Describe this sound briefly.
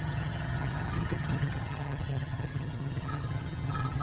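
Motorcycle engine running steadily at low speed while being ridden slowly along a road.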